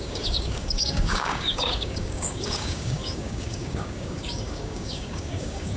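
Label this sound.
rooster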